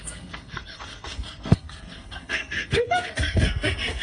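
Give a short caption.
High-pitched laughter.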